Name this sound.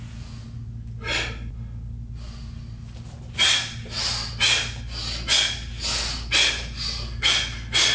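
breathing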